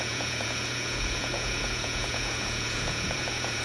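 Steady low hiss with a faint hum of room tone; no distinct sound event.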